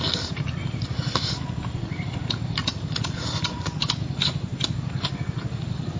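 Close-up chewing of a barbecued chicken leg: irregular wet clicks, smacks and short crunches as the meat is bitten and chewed.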